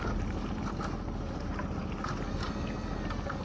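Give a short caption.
Small open fishing boat's motor running steadily at idle, with wind and sea noise. Scattered sharp knocks and clicks come from a crab pot being handled on board.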